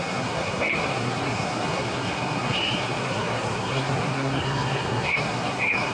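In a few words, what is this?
bird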